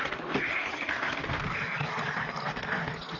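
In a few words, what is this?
toy car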